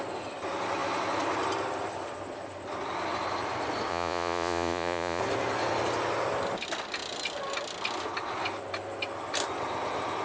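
Semi-truck diesel engine heard from inside the cab, pulling at low speed with a steady hum and a dip in level about two seconds in. Short clicks and rattles come in the second half.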